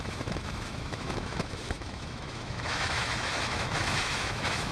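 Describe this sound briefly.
Wind buffeting the microphone of a moving motorcycle, over the steady low rumble of its engine and the road.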